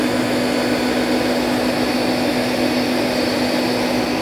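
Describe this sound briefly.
Steady electric hum and whir of running machinery in a machine shop, with a strong low tone and a faint high whine, slowly easing off.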